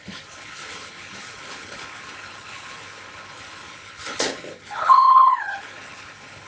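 Electric toy slot cars running around a plastic track, a steady whirring hiss; about four seconds in a sudden clatter, then a child lets out a short high-pitched squeal, the loudest sound.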